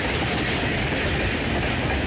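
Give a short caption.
Freight train of steel tank wagons and open gondola wagons rolling past at close range: a steady rumble of wheels on the rails with a continuous clickety-clack as the bogies cross the rail joints.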